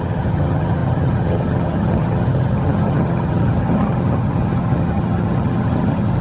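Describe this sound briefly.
Steady drone of a Van's RV-10's piston engine and propeller, heard inside the cabin in flight.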